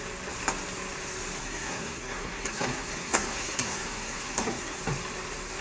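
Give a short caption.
Egg-battered chicken pieces sizzling steadily as they fry in oil in a metal kadai, with irregular clinks and scrapes of a metal spatula against the pan as the pieces are turned.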